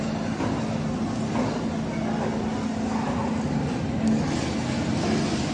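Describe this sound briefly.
A motor running with a steady, unchanging hum under busy, noisy background din and faint voices.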